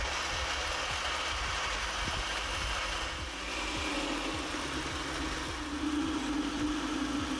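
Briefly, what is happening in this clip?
Countertop blender motor running at full speed, chopping fresh coconut, roasted chickpeas, green chilies and cilantro in water.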